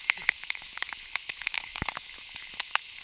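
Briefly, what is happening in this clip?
Heavy downpour: a steady rain hiss with many sharp ticks of drops striking close by.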